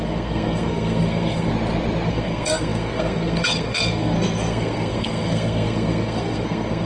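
Forks clinking against plates a few times about two and a half to four seconds in, sharp short clinks over a steady low hum.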